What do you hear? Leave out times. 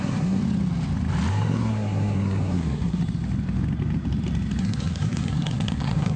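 Formula Offroad hillclimb buggy's engine running hard at high revs, the pitch stepping up and down and dipping sharply several times as the throttle is lifted and reapplied on the climb.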